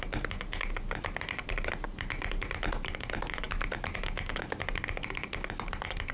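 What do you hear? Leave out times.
Continuous fast typing on a Monsgeek M1W aluminium mechanical keyboard with Wuque Studio Morandi linear switches: a dense run of key strikes, broken by a few brief pauses.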